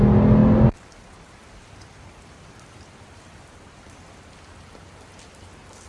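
Steady drone of a moving car's engine and road noise heard inside the cabin, cut off suddenly about half a second in. After it comes faint, steady rain patter on wet paving, with a few light drips.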